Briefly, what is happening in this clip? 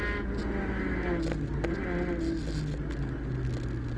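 Hill-climb race car's engine heard from inside the cabin, running at low revs while the car rolls slowly, its pitch falling gradually with a couple of breaks in the note.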